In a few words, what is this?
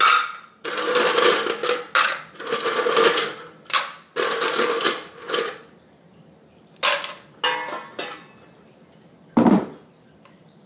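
ice cubes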